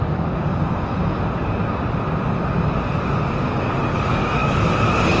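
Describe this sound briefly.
Hamburg S-Bahn class 474 electric train approaching and passing close.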